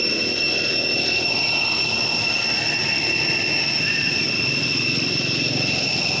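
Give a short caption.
Insects keep up a continuous high-pitched drone on one steady pitch, over a low, steady background rumble.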